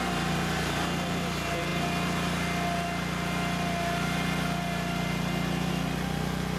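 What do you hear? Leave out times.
Engine of a remote-controlled prototype compact tracked loader running steadily as the machine drives and turns.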